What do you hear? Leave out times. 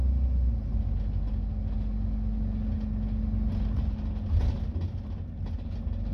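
Scania N230UD double-decker bus heard from inside the passenger cabin while under way: the five-cylinder diesel engine's steady drone with low road rumble, the engine note rising and easing as the bus drives.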